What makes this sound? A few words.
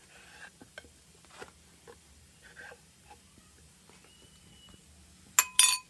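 spoon and bowl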